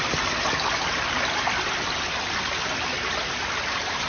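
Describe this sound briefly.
Water of a small ditch stream babbling steadily over stones.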